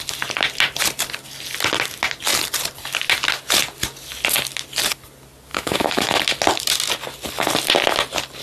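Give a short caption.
Dried plaster clay shell cracking and crunching as hands squeeze it into soft clay: dense runs of small crackles and snaps.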